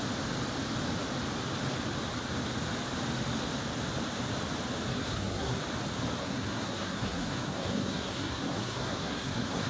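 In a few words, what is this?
waterfall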